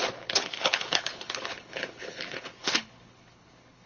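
Plastic bait bag being handled and opened, a quick run of crinkles and crackles that stops about three seconds in, leaving quiet room tone.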